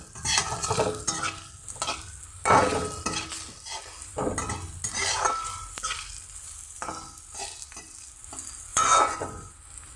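Flat metal spatula scraping and stirring in a metal karahi, stir-frying whole boiled eggs with greens in a little oil, with a sizzle under the strokes. The strokes come irregularly, one louder about eight and a half seconds in; near the end the stirring stops and only the steady sizzle remains.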